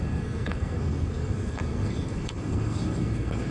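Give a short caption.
Pigeons cooing at close range, with a scattering of sharp taps, over a steady low rumble of city traffic.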